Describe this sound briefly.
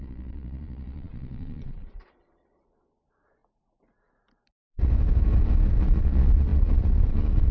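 Motorcycle engine running with three short blips of throttle.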